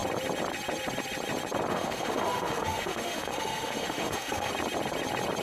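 Canon PIXMA MG2540S inkjet printer printing its print head alignment pattern, played fast-forward: dense rapid clicking with short motor whines that jump between pitches as the print head carriage and paper feed move.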